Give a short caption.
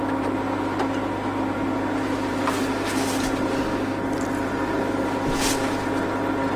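Steady electric hum, as of a small motor or pump running, with a few light clicks and knocks scattered through it.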